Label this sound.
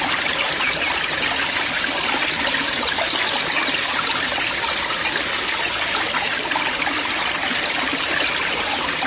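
waterfall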